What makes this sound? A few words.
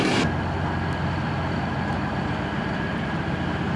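train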